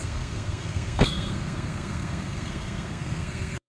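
Wind buffeting the microphone outdoors, heard as a steady low rumble, with one sharp click about a second in. The sound drops out at a cut just before the end.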